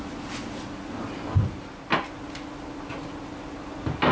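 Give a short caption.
Wooden pieces knocked and set down on a cutting mat on a bench.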